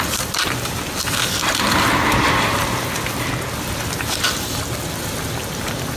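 Thick tomato-cashew gravy simmering and bubbling in a pan, stirred with a wooden spoon, with a few sharp taps of the spoon against the pan.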